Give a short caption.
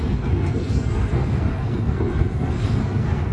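Container freight train's loaded flat wagons rolling past close by: a steady rumble of steel wheels on rail, with clacks over the rail joints and a few brief wheel squeals.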